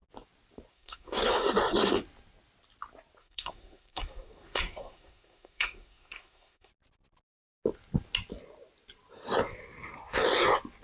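A person eating rice and smoked pork curry by hand: wet chewing with short lip and mouth clicks, and two louder noisy bursts, one about a second in and one near the end, as handfuls go into the mouth.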